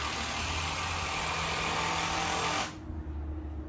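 A power tool runs in one steady burst of about three seconds, then stops abruptly.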